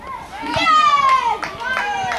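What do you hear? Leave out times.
Children's voices shouting and calling across a football pitch, several at once.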